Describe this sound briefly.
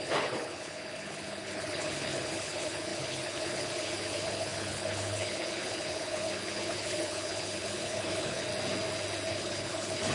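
Steady hum of workshop machinery, with a few short sharp knocks now and then.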